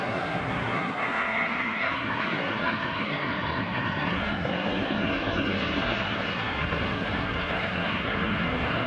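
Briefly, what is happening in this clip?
Airbus A320 jet airliner landing, with the steady roar of its twin turbofan engines.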